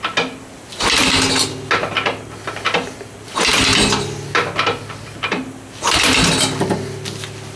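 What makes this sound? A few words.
motorcycle engine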